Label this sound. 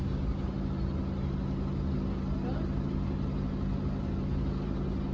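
bus engine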